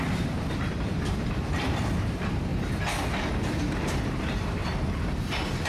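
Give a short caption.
Freight train cars rolling past: a steady rumble of steel wheels on the rails, with irregular clicks and clanks as the wheels cross rail joints.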